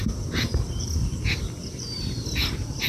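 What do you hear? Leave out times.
Birds calling.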